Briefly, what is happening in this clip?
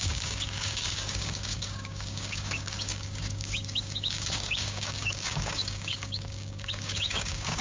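Brahma chicks peeping softly, with many short, high, rising cheeps scattered throughout and light clicks as they peck at a feed dish. A steady low hum runs underneath.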